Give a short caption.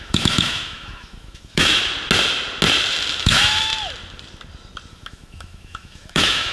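Fireworks going off: a quick run of launch thumps and overhead bangs with crackling.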